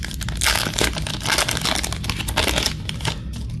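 A Topps Chrome baseball card pack wrapper being torn open and crinkled by hand: a dense run of crackling and tearing that stops just before the end.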